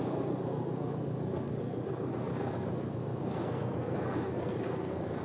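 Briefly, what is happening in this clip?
Hastings diesel-electric multiple unit passing close by.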